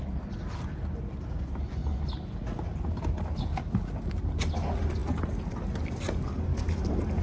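Outdoor street ambience with a low steady hum, scattered sharp clicks and taps from cats eating out of plastic food trays and footsteps on pavement, and a few short high chirps.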